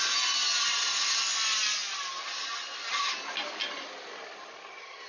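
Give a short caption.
Electric power tool cutting through an old wooden axe handle. It starts at once at full noise.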